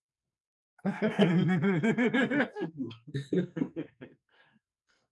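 Men laughing, starting about half a second in with a loud run of laughter and dying down into a few scattered chuckles.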